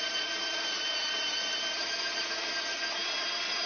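De'Longhi La Specialista Arte's built-in conical burr grinder running, grinding coffee beans into the portafilter: a steady motor whine that holds an even pitch.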